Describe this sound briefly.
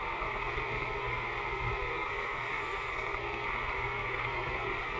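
CB radio receiver on channel 6 giving out steady static hiss between transmissions.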